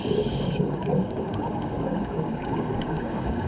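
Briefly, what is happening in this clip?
Scuba diver's regulator breathing underwater.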